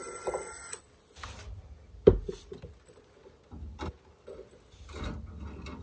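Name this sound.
cordless drill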